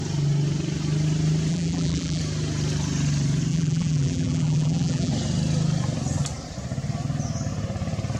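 A motor engine running steadily nearby, a low hum that grows a little louder toward the middle and drops off about six seconds in, with two sharp clicks later on.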